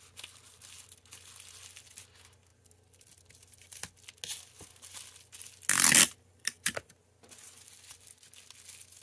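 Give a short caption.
Hands handling a bubble-wrapped parcel: plastic crinkling and rustling, with packing tape being pulled and torn.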